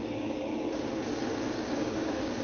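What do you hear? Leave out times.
A steady low whooshing drone of running machinery, like a fan or blower.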